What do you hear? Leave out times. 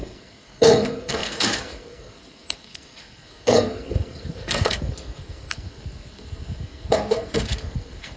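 Cookware and dishes being handled in a kitchen.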